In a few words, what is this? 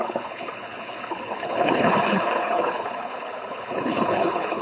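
scuba bubbles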